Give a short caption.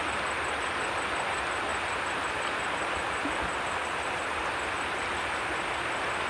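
Steady rushing of flowing river water.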